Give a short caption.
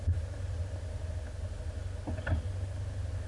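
Four-wheel drive's engine running low and steady as it crawls over a rutted dirt track, with scattered knocks and rattles from the vehicle jolting over the ruts.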